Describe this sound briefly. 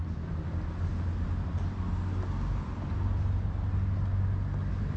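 Street traffic.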